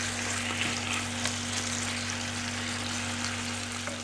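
Diced chicken pieces, seasoned with pepper and turmeric, sizzling steadily as they fry in hot oil in a non-stick pan, fading a little near the end.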